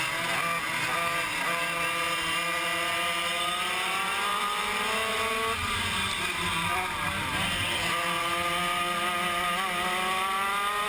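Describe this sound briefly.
Yamaha KT100 two-stroke kart engine at race pace.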